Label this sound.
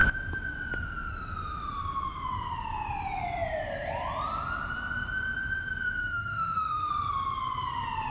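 siren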